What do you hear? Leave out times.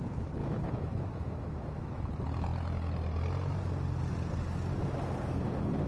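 Small motorcycle riding in traffic: its engine runs with wind noise on the microphone.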